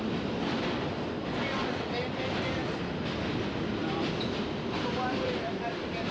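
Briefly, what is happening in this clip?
R110A subway car's running noise heard from inside the car as it pulls out and runs between stations.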